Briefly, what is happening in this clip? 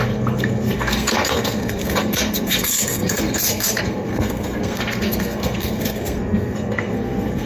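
Lambs sucking at bottle teats: an irregular scatter of wet smacking clicks and slurps.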